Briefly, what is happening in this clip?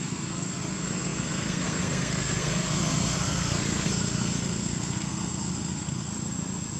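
A steady, high-pitched insect drone.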